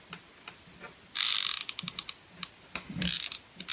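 Hot glue gun's trigger squeezed, its feed mechanism ratcheting in a quick run of clicks for about half a second, about one and a half seconds in, with a few lighter clicks and handling sounds around it.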